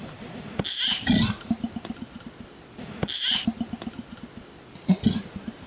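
Sounds of an orangutan in a tree: two short, hissing bursts, about a second in and again about three seconds in, with a smaller one near the end.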